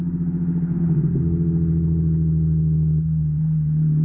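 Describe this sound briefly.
Nissan 350Z's 3.5-litre V6 exhaust, almost straight-piped with test pipes in place of the catalytic converters, revving up and down several times.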